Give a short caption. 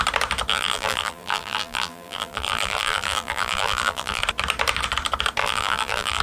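Fast, continuous typing on a Logitech K835 TKL mechanical keyboard with TTC Red linear switches and ABS keycaps.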